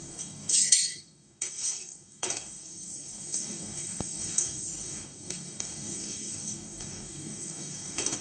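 Stuffed paratha sizzling in ghee on a non-stick tawa while a plastic spatula presses and pushes it, with scattered clicks and scrapes of the spatula on the pan. The loudest clatter comes about half a second in, the sound cuts out briefly just after, and another clatter comes near the end.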